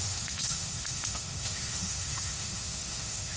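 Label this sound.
clicks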